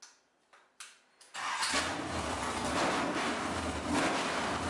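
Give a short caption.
A few sharp clicks from the test stand's panel switches.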